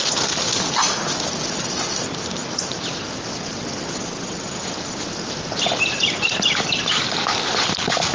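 Mostly near silence with faint outdoor ambience; from about two-thirds of the way in, soft crunching steps in snow start and grow louder toward the end.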